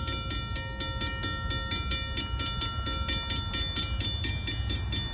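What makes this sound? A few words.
crossing bell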